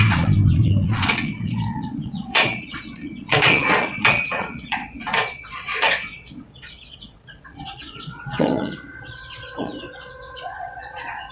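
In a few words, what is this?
arc welder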